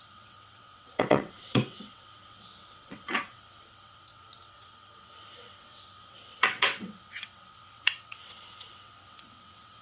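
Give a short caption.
Scattered clicks and knocks of a plastic hair clipper and its blade being handled and fitted.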